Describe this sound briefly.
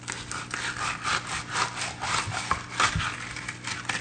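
Knife sawing along a snook fillet on a wooden cutting board to cut away the skin, in repeated short scraping strokes.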